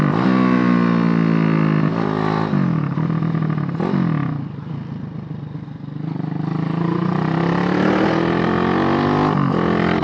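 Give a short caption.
SND ZS190 single-cylinder 190 cc motorcycle engine running hard at high revs, heard from on board while riding.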